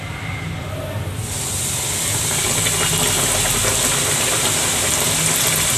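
Flour-coated chicken fillet sizzling as it deep-fries in hot oil in a kadhai: a steady hiss that sets in about a second in and slowly grows louder.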